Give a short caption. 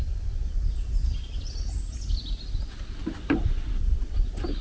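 Songbirds singing in lakeside woods.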